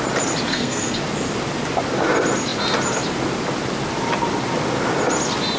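A pileated woodpecker pecking at a tree trunk: a few scattered, separate knocks rather than a drum roll, over faint outdoor hiss. Several short, thin, high chirps from small birds come and go.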